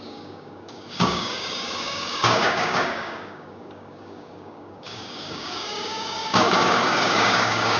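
Cordless impact driver driving Phillips-head screws through a hinge leaf into a timber door edge: three bursts of rapid rattling hammering with short pauses between, the last the longest.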